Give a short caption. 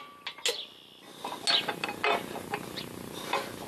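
Scattered metallic clicks and clanks from a ratchet strap being worked on a steel shop-press frame.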